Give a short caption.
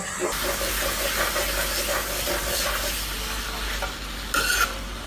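Chicken pieces with onion and green chilli sizzling in an electric skillet while a metal ladle stirs them.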